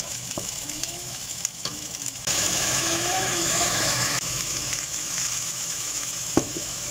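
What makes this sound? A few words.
frying food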